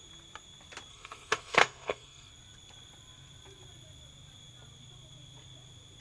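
Three sharp clicks close together about one and a half seconds in, as analog multimeter probes are handled at a CRT TV's speaker terminals. After that only a faint steady hum: the second speaker gives no click under the ohmmeter test, the sign of a dead speaker.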